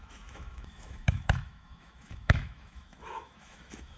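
Punches smacking into boxing focus mitts: one hit right at the start, a quick pair just over a second in, and one more about two and a half seconds in.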